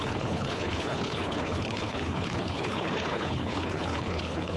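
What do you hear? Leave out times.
Steady wind rushing over the microphone of a camera riding along on a moving bicycle, with a constant low rumble and hiss and no breaks.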